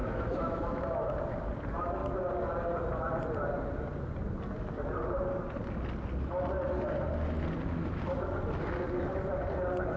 Ciudad Salitre, Bogotá, Colombia - Terminal de transporte Bogotá
Señor usuario no se deje engañar compre su tiquete......